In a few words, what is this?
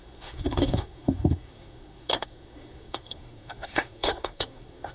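aluminium foil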